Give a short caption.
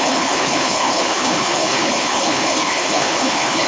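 Kenwood electric hand mixer running steadily, its beaters whisking soft cheese and sugar in a stainless steel bowl.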